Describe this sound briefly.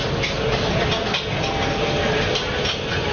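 Spatula scraping and clinking against a large wok as noodles are stir-fried, repeated sharp scrapes over a steady frying hiss.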